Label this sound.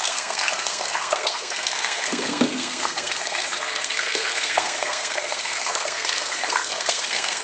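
bathtub tap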